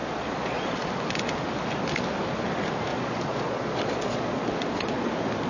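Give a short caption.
Knife blade cutting into a green branch: a scattering of short sharp clicks and cracks of wood over a steady hiss.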